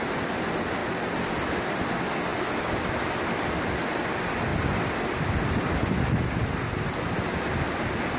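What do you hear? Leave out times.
Steady rushing and churning of a cruise ship's wake behind the stern, with gusts of wind buffeting the microphone now and then.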